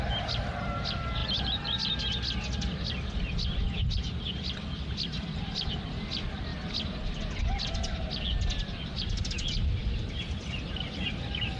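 Small birds chirping and twittering, short high calls repeating quickly throughout, over a steady low rumble, with a soft low thump about three and a half seconds in.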